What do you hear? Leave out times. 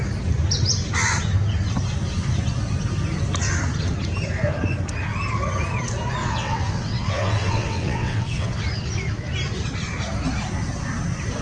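Wild birds calling.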